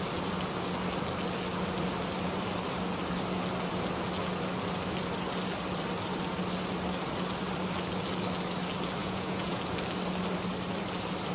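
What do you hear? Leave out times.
Steady rain with a continuous low hum-like tone mixed under it, a binaural-beat frequency meant for headphones.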